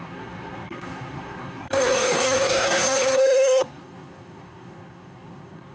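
Electric clippers shaving fur, a steady motor buzz with a sustained hum. It comes in loud about one and a half seconds in and cuts off suddenly about two seconds later.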